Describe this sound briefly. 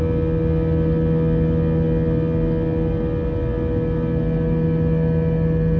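Airliner cabin noise during the climb after takeoff: jet engines and rushing air in a steady loud drone.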